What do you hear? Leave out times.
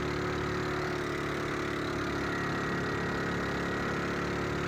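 Small engine of a motorized outrigger boat (bangka) running steadily under way.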